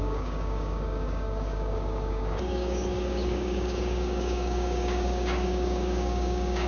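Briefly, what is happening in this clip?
An engine running steadily.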